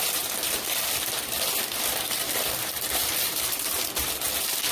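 Plastic packaging crinkling and crackling as it is handled.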